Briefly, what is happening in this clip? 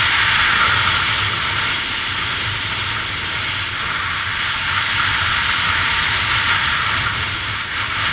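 Steady rush of wind over a GoPro action camera together with the hiss of sliding fast over groomed snow.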